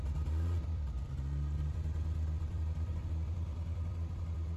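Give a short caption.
Land Rover Series III's 2.25-litre four-cylinder petrol engine running on its first start after standing for over 15 years.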